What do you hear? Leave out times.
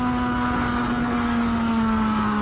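Sport motorcycle engines at track speed, heard from onboard: the revs climb hard and drop again and again through gear changes and corners.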